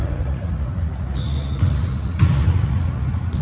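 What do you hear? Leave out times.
A basketball bouncing on a hardwood gym floor during a pickup game.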